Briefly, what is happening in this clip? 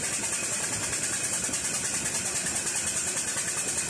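Burrell Gold Medal steam tractor running steadily along the road: a continuous mechanical clatter under a steady hiss.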